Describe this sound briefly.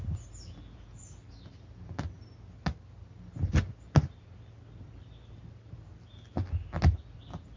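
A kitten playing with a wand toy on carpet: scattered soft thumps and taps as it pounces and bats.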